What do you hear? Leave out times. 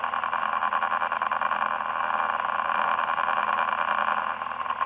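Boat engine running steadily under way at trolling speed, with the rush of the wake behind the hull.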